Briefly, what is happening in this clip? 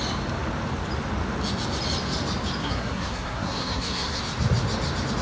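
Birds chirping at dawn.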